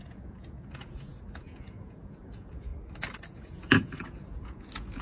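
Light clicks and taps from handling a plastic trailer socket and a screwdriver while wiring it, with one sharper click about four seconds in.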